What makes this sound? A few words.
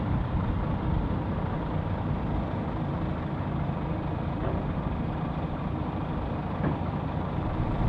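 truck engine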